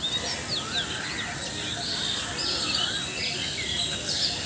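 Several birds chirping and calling over a steady hiss, with quick high chirps throughout and a short lower whistle that rises and falls every second or two.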